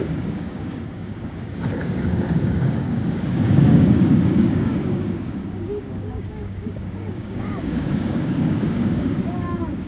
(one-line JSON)
{"title": "Newtons Cove, Weymouth, Dorset, UK - Sitting on steps leading down to Newtons Cove", "date": "2012-05-16 09:34:00", "latitude": "50.60", "longitude": "-2.45", "altitude": "5", "timezone": "Europe/London"}